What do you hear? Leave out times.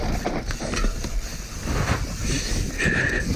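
Mountain bike running fast down a dry dirt trail, heard from a camera mounted on the rider. Continuous tyre rumble and bike rattle over bumps are mixed with wind on the microphone.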